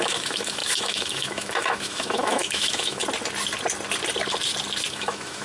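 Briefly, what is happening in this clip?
A French bulldog eating and licking from its food bowl: irregular wet smacking, slurping and tongue clicks.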